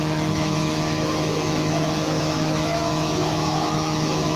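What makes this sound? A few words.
hum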